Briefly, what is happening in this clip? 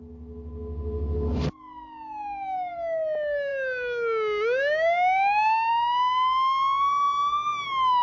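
A noisy burst.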